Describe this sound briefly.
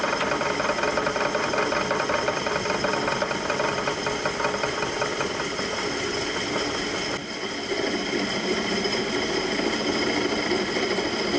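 Drill press running, its bit boring up through the steel bottom of an A/C compressor to drain the oil: a steady motor hum with a rapid cutting rattle.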